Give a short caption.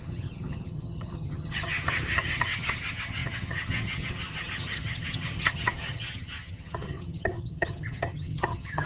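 Riverside countryside ambience.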